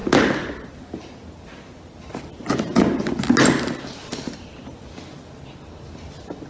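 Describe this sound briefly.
A pointed poking tool punching holes through a paper template into the top of a cardboard box.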